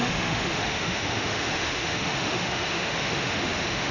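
Steady rushing of muddy floodwater backing up out of the toilet and spreading across the bathroom floor.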